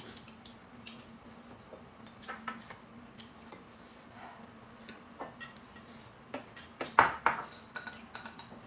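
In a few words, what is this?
tableware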